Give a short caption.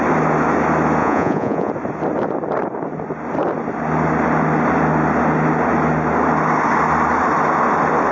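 SNCF X 72500 diesel railcar pulling away from a stop, its diesel engines running hard as it accelerates past.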